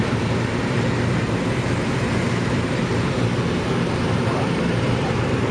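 Balloon inflator fans running steadily, blowing cold air into hot-air balloon envelopes that lie on the ground: the cold-inflation stage before launch.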